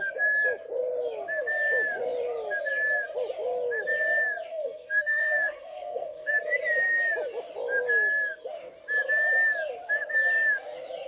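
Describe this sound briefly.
Spotted doves cooing on and on without a break, several coos overlapping.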